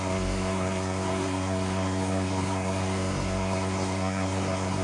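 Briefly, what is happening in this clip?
Air compressor running steadily with an even motor hum.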